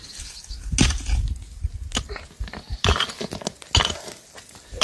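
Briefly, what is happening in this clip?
Wood being struck over and over with a hand tool, as in chopping or hammering during hut building.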